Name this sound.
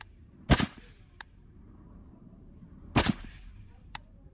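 rifle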